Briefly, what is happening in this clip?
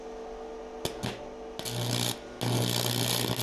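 Stick-welding arc on preheated cast iron, run on AC with a cast iron welding rod.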